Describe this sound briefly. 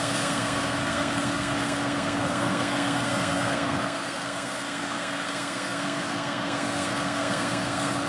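CLAAS Lexion combine harvester and Challenger MT755C tracked tractor running side by side at work in wheat, the combine unloading grain into a Kinze 1100 grain cart on the go: a steady, loud machinery drone with a steady whine through it that swells and eases slightly.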